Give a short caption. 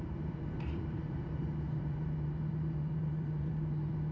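Steady in-cabin drone of a Boeing 737-800 in flight: its CFM56-7B turbofan engines and the airflow over the fuselage, a strong low hum with steady higher tones.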